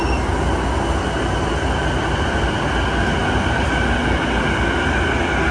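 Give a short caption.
Running noise of a JR East E233-0 series electric train heard from inside the car: a steady deep rumble.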